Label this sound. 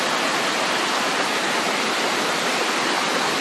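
waterfall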